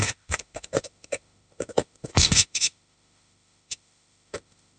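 Small metal clicks and knocks as the clutch master cylinder pushrod clevis is fitted onto the clutch pedal arm, quickly one after another over the first three seconds, with one louder knock about two and a half seconds in, then two faint ticks.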